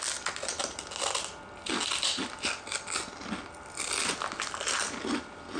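Crunching bites and chewing of chicharon (fried pork rinds), an irregular run of crisp crackles.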